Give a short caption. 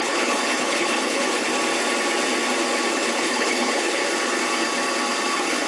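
Small power-tool motor running steadily with a whine, driving the cutter that carves the ornamental rose engine pattern into a wooden disc.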